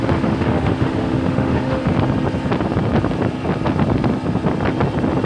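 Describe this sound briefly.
Outboard motor of a small passenger boat running at speed, with water rushing past the hull and wind on the microphone.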